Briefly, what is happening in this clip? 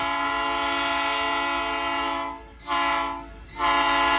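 Diesel train horns at grade crossings. First a multi-note horn sounds over the heavy rumble of a passing train.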